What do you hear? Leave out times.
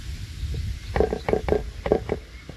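Baking soda and vinegar fizzing in a metal can, a faint steady hiss.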